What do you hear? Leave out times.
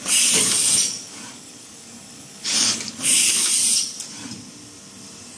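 LITAI TTF-520A PET thermoforming machine cycling.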